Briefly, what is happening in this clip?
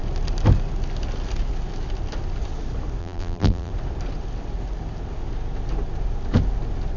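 Car driving on a wet road in rain: steady tyre and road noise.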